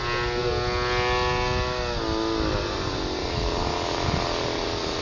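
Radio-controlled model airplane's motor and propeller droning in flight, its pitch dropping about two seconds in and then holding lower.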